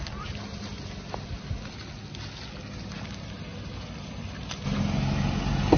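Pickup truck engine running at low speed, a steady low hum that grows louder near the end as the truck comes close.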